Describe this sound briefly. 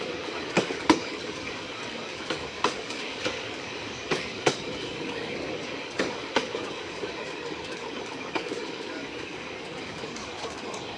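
Railway carriage wheels rolling slowly over jointed track.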